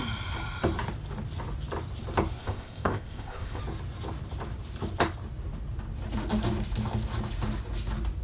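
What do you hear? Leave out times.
Hand screwdriver driving screws into a rail-car window's aluminium frame: faint, scattered clicks and taps of the metal tip on screw heads and frame.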